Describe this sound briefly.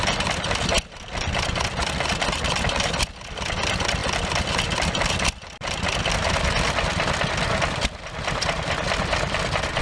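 Small vintage single-cylinder stationary engines running steadily, one after another.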